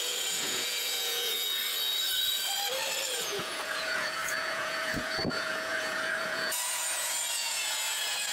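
A saw cutting through a wooden board, a steady sawing sound that changes abruptly twice.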